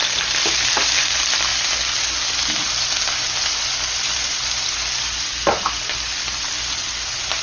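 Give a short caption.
Diced onions frying in hot oil in a skillet: a steady sizzle.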